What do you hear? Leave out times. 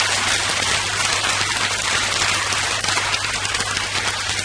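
Audience applause on a vinyl LP of live comedy monologues playing on a turntable. It starts suddenly and holds steady, with a low mains hum beneath.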